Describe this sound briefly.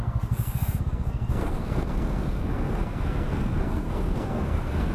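Bajaj Dominar 400's single-cylinder engine running steadily under way, heard from the rider's seat.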